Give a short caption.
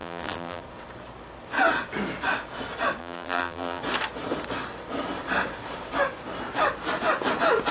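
A person's voice, faint, in short bursts of vocal sounds rather than clear words.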